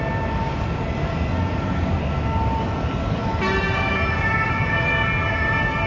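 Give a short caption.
Dense road traffic running steadily.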